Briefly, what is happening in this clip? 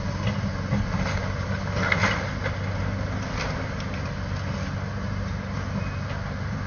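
Demolition excavators' diesel engines running with a steady hum, with occasional knocks and crunches of rubble.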